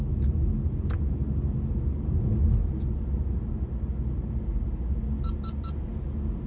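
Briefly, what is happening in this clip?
Car road and engine noise heard from inside the moving car: a steady low rumble, with occasional light clicks and rattles and a few faint, short high pips.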